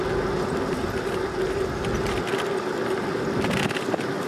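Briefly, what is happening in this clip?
Bicycle rolling along a paved path.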